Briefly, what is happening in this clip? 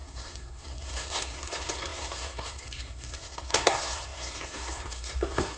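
Clear plastic wrapping crinkling and tearing as it is peeled off a small boxed accessory.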